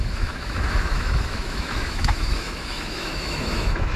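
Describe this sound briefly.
Mountain bike riding down a dirt flow trail, heard raw: tyres rolling over the ground with scattered rattles and knocks from the bike over bumps, and wind buffeting the microphone throughout.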